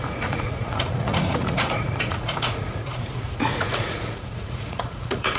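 Irregular clicks and taps of a white plastic conduit pipe and its fitting being handled and pushed together overhead, with a brief scraping rustle about three and a half seconds in and a sharper click near the end.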